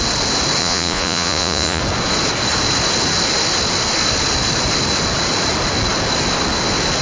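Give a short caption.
Steady rushing road and wind noise from a car driving across a suspension bridge.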